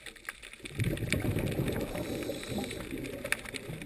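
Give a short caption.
Underwater sound heard through a camera housing.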